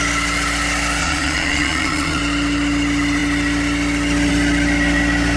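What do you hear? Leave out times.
Volvo EC55B mini excavator's diesel engine running steadily, with a steady high whine over it and a few small rises and dips in level.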